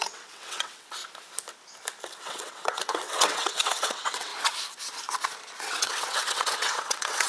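Cardboard mailing box being handled and torn open by hand: scattered crackles, scrapes and clicks of cardboard and tape, turning to more continuous tearing and rustling about five and a half seconds in.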